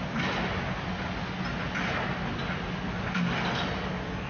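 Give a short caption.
Takeuchi TB2150R compact excavator's diesel engine and hydraulics running steadily.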